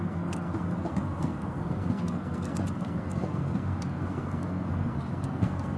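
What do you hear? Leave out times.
Scattered sharp plastic clicks from a Hasbro Transformers Prime Wheeljack figure as its parts are moved and snapped during transformation. They sit over a steady low background rumble.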